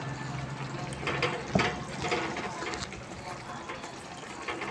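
Fried pointed gourd pieces being tipped from a steel bowl into a wok of simmering gravy: a wet, bubbling sound with several soft knocks and plops as the pieces and the bowl hit the wok, mostly between about one and three seconds in.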